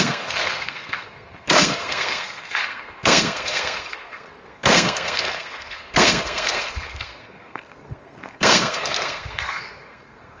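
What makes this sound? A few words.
rifle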